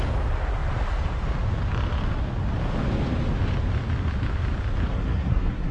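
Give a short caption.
Strong wind buffeting the microphone on a sailboat's deck, over the rush of waves and water along the hull.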